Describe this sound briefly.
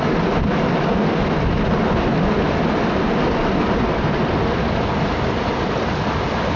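Pedernales River water rushing steadily over limestone rocks and spilling into a pool, with light wind rumbling on the microphone now and then.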